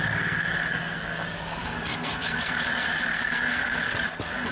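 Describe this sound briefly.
Recorded album track of dense droning noise.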